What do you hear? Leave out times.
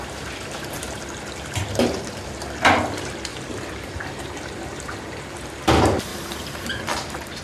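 Tap water running into a stainless steel sink full of water while blanched monkfish pieces are rinsed and moved about with a wire mesh ladle, with splashing and sloshing.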